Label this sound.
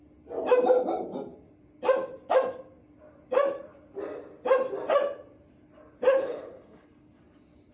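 dog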